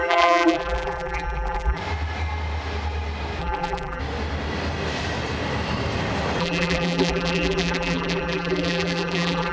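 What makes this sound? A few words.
freight train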